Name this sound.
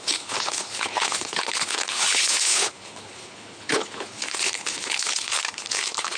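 packaging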